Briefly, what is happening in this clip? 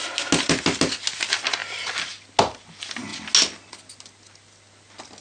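Paper prints and small tools being handled on a work table.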